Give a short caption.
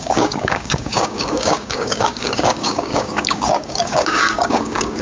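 Close-miked chewing of spicy instant ramyun noodles and napa cabbage kimchi: steady wet chewing with many small crisp crunches.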